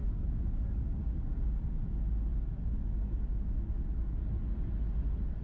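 Steady low rumble inside the cabin of a Boeing 737-800 rolling on the ground after landing: its CFM56 engines and the wheels on the runway.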